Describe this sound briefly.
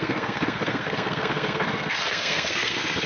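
Homemade table circular saw ripping a mahogany board lengthwise into planks, its motor running steadily with a fast, even pulsing.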